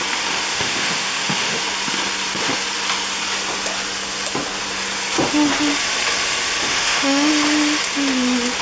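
Chopped scallions and mushrooms sizzling in a hot skillet, the mushrooms cooked down with all their liquid gone, stirred with a slotted spatula that clicks and scrapes against the pan now and then.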